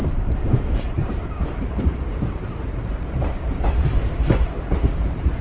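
Passenger train moving off from a station, a steady low rumble from the coaches with wheels clacking over the rails, and a few sharper clanks between about three and a half and four and a half seconds in.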